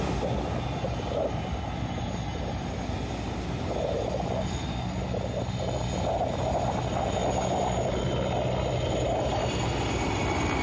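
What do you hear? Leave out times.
Sikorsky S-64 Skycrane twin-turbine heavy-lift helicopter flying, its rotor and engine noise steady and loud.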